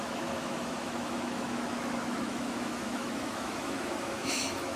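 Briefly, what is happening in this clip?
Steady whir of blowers and dehumidifiers running to dry out a flood-soaked building, with a constant low hum under the rushing air.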